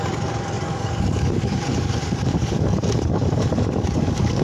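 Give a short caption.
Motorcycle engine running steadily while riding at an even speed over an unpaved road, with road noise.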